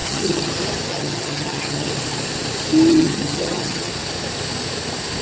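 Outdoor rural ambience: a steady high-pitched insect drone, with a few short low calls over it, the loudest a brief falling call about three seconds in.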